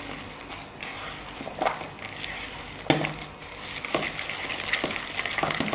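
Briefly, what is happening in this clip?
A hand mixing thick urad dal batter with chopped onions in a plastic bowl.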